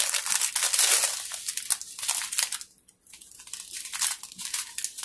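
Clear plastic packaging crinkling and rustling as it is handled and unwrapped, in dense bursts for about three seconds, then a brief pause and softer rustles.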